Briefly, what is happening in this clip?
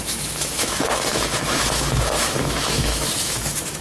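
Clumps of baking soda crumbling and crunching between the fingers while the fine powder sifts and pours through them in a soft crackly rustle.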